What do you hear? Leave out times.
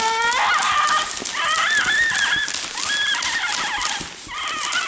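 Children's voices making animal noises, high wavering calls in several stretches, over recurring crackling clicks in the recording.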